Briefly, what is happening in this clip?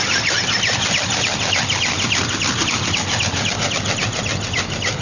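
Battery-electric motor and gear drive of a large dragon-shaped ornithopter starting abruptly and running with a rapid clatter that pulses with the wingbeats, fading as it flies away.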